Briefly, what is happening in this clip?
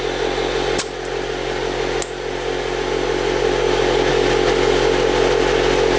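Air compressor running steadily and growing slightly louder.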